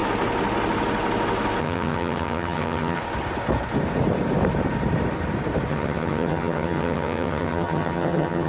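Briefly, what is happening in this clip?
An engine running.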